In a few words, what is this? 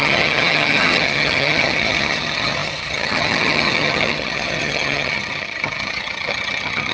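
backhoe loader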